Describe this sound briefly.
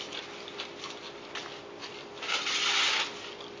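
Potato wedges being moved off a metal baking sheet onto a plate, in several separate bouts of scraping and clattering on the pan. A faint steady hum runs underneath.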